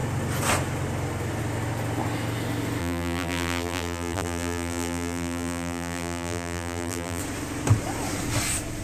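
2004 Chevrolet Colorado's 3.5-litre inline-five engine idling steadily, with one sharp knock about seven and a half seconds in.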